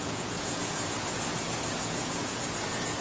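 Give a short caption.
Casablanca Columbia II ceiling fan running.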